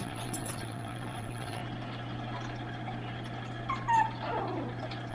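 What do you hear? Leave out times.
Chihuahua puppies whimpering, with a few short yips and whines.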